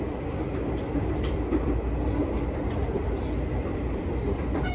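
KRL Commuter Line electric train running along the track: a steady rumble with a few sharp clicks from the rails. A ringing tone starts near the end.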